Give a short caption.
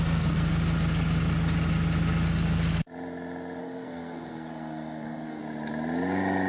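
JCB backhoe loader's diesel engine running steadily, heard from inside the cab.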